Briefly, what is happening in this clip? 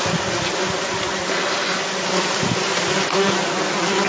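Common wasps (Vespula vulgaris) buzzing faintly in flight as they gather back at their nest after insecticide has been applied, the disturbed activity typical of a freshly treated nest.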